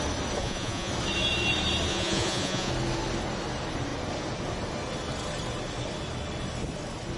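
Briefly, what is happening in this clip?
Metro train running with a steady loud rumble, with several short high squeals of steel wheels on the rails.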